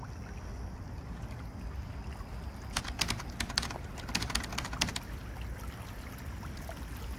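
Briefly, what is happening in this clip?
Shallow streamlet trickling and gurgling over stones.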